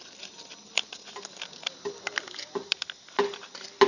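Hard plastic clicking and knocking as a pressure washer spray gun and its hose quick connector are handled and fitted together, a few sharp clicks at irregular intervals growing busier toward the end, with a few brief squeaks of plastic rubbing on plastic.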